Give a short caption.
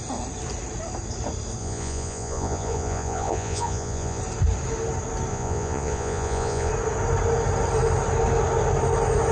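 Hens clucking and calling softly as they forage.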